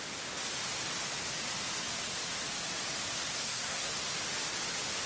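Fukiware Falls, a 7 m high, 30 m wide waterfall on the Katashina River, rushing steadily: a loud, even sound of falling water that does not change.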